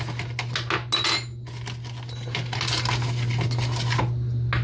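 Small metal parts of a 1956 Great Lakes Holiday "98" spincast reel clinking and clattering as they are taken from a plastic parts tray and set down on a tabletop. A quick run of light metallic clinks, some of them ringing briefly, comes in clusters, with two more near the end.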